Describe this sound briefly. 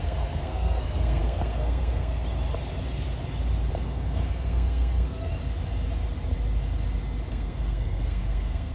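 Bus-type rail inspection car passing and running away on the track, with a low engine rumble throughout.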